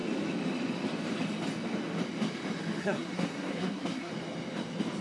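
Container wagons of a freight train rolling past close by: a steady rumble of wheels on rail with a few scattered clicks.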